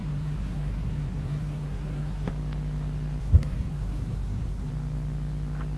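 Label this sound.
tape hiss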